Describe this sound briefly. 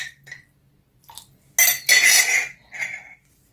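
Metal spoon clinking against a small glass jar of ice water while spoonfuls are added to a chopper bowl: a handful of short clinks with a brief ring.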